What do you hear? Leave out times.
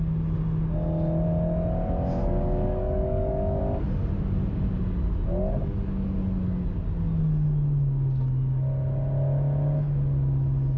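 Alpine A110 Pure's 1.8-litre turbocharged four-cylinder engine heard from inside the cabin, with tyre and road noise.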